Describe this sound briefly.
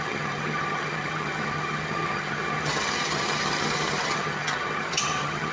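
Rapid traverse of a Colchester 18-inch variable speed lathe: over a steady machine hum.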